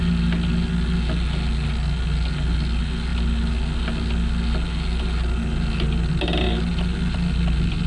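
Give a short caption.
Hermle 451-050H grandfather clock movement running with its chimes removed.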